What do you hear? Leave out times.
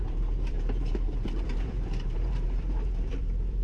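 1998 Chevrolet Tracker's four-cylinder engine running under way at low speed, heard from inside the cabin as a steady low rumble whose note shifts a few times as the revs change; the driver says the engine is running badly.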